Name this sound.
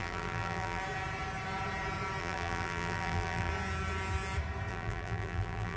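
vehicle horn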